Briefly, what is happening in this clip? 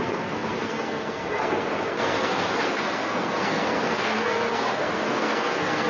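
Heavy demolition excavators working: diesel engines and hydraulics running under load with a steady whine that comes and goes, over a constant rumbling clatter of breaking concrete.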